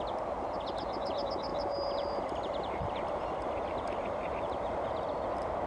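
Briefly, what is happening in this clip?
Birds chirping and calling over a steady background murmur.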